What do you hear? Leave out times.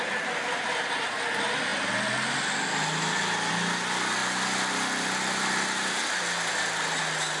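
Small pull-started gasoline engine, the starting motor for a foghorn compressor's diesel engine, catching at once on the rope pull and running very loud.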